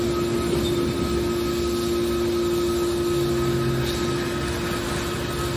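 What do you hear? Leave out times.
Hydraulic car scrap baler running: a steady, constant-pitch hum from its motor and pump while the press lid is lowered by its hydraulic cylinders.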